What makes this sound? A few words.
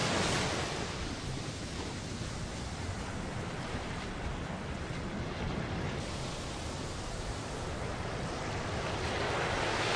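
ocean surf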